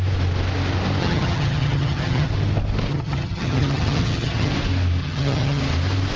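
Engine running steadily with a low drone that shifts slightly in pitch about four and a half seconds in, over the rush of the water jetpack's spray and churning wake.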